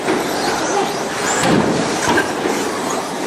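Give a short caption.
Several RC short course trucks racing: a steady mix of motor whine and tyre noise.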